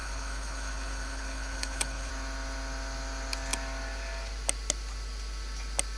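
Steady low electrical mains hum from the recording setup, with about eight sharp computer-mouse clicks scattered through it, some in quick pairs like double-clicks. A fainter steady tone stops about four and a half seconds in.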